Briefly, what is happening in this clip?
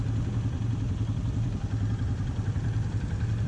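ATV engine idling steadily with a low, even hum.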